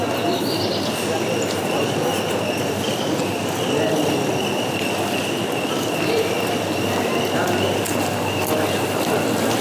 Mechelen, Belgique - Cobblestones street
A very old street of Mechelen, made with cobblestones. People discussing, bicycles driving fast on the cobblestone : the special pleasant sound of an every day Flemish street. At the end, a student with a suitcase, rolling on the cobblestones.